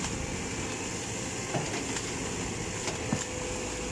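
Caterpillar hydraulic excavator running steadily while it works its boom into a clump of bamboo, with a faint steady whine and a few sharp snaps around two and three seconds in.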